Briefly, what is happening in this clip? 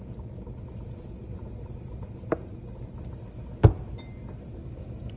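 Steady hiss of rain, with about a dozen scattered sharp clinks and knocks of utensils against a bowl as pho is eaten.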